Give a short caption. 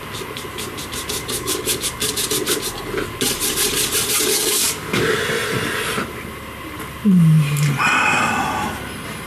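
A flat brush dabbing and scrubbing oil paint onto the painting surface, in quick runs of scratchy taps with quieter stretches of paint being mixed on the palette.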